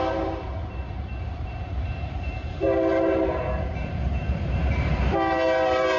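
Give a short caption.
Union Pacific diesel freight locomotives blowing a multi-chime air horn in the grade-crossing pattern: long, long, short, long. The last blast drops slightly in pitch as the lead units pass. The low rumble of the diesels runs underneath and falls away after the last blast.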